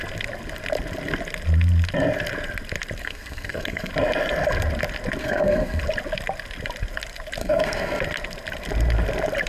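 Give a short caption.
Underwater sound picked up by a GoPro HERO3 Black in its waterproof housing: muffled water movement.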